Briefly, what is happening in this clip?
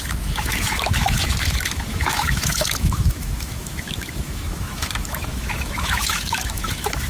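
Open wood fire crackling, with irregular sharp pops and snaps from burning sticks and bark.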